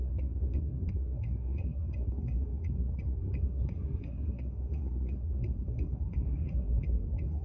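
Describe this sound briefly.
Steady low rumble of a car's engine and road noise heard inside the cabin.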